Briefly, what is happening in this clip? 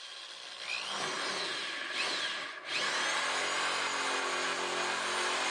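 Electric drill with a 2-inch hole saw cutting through the plastic wall of a wastebasket.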